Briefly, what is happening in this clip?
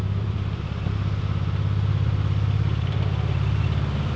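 Large diesel engine of a tracked armoured vehicle running with a steady low rumble.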